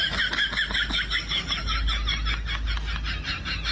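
High-pitched laugh, rapid and pulsing at about seven pulses a second, running on without a break over a low hum.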